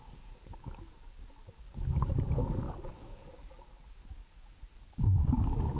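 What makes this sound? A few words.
diver bubbles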